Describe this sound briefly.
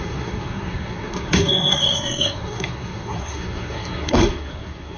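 Semi-truck cab door being shut.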